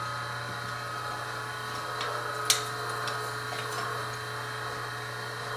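The motor of an old cylinder printing press, about 55 to 60 years old, running with a steady hum, and a sharp click about two and a half seconds in.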